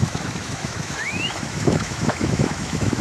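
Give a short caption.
Horses wading through a shallow stream, their hooves splashing in rushing water, with wind buffeting the microphone.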